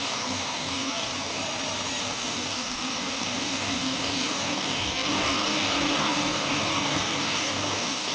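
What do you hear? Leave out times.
Large band sawmill running steadily.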